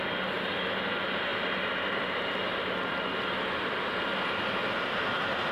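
Twin-engine jet airliner's turbofan engines running at low taxi power: a steady roar with a faint, steady high whine and a low hum, unchanging throughout.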